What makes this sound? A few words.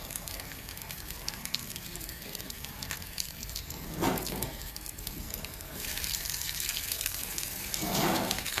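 tap water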